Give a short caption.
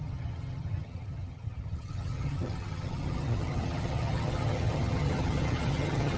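Cessna 172M's four-cylinder Lycoming aircraft engine and propeller running after ten years of storage.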